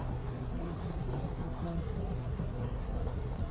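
The engine of an old lorry running steadily as it hauls a narrowboat along on land, a low, even engine note that holds unchanged.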